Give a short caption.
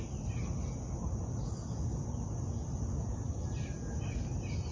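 Outdoor ambience: a steady high drone of insects, scattered short bird chirps, and a low steady rumble underneath.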